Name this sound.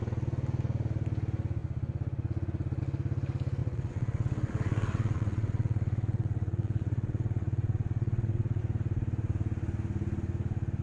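engine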